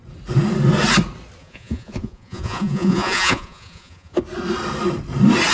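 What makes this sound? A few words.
hand plane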